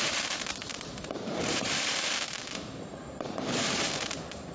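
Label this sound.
fireworks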